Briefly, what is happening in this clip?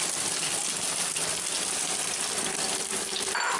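Egg and Napa cabbage frying in a nonstick pan with a steady sizzle, while a wooden utensil stirs and taps against the pan.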